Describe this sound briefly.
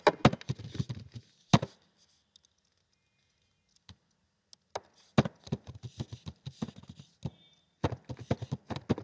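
Computer keyboard typing in several quick bursts of key clicks, with single clicks in the gaps between.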